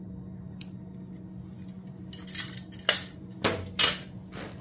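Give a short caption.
Several brief crinkling rustles of nylon tent fabric being handled.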